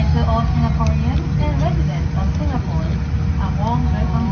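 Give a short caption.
Steady low rumble inside the cabin of a Boeing 787-10 rolling on the ground just after landing.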